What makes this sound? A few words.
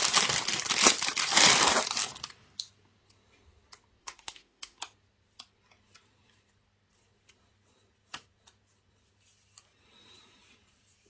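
plastic packaging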